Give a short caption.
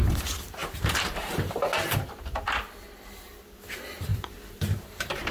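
Footsteps and the knocks of a door being handled: a run of irregular thumps.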